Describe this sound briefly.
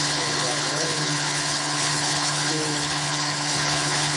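Small electric motor running steadily and spinning a homemade magnet-and-coil generator, giving a constant, even hum.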